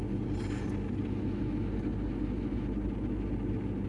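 Ford F-150 engine idling steadily, a low, even hum heard from inside the cab.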